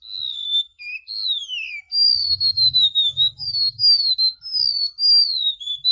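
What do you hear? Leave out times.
Golden-bellied gerygone (remetuk laut) singing: a string of high, thin, falling whistled notes.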